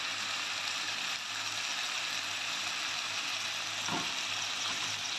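Mutton curry sizzling in oil in a steel pot on a gas stove, a steady dense crackling hiss as its liquid cooks off and the ghee separates, the sign that the curry is in its final stage. A low steady hum runs beneath.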